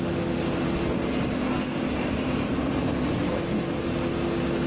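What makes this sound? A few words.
grinding machine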